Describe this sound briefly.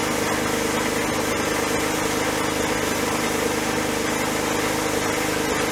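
Sandblaster running in a blast cabinet against the lantern's perforated metal top.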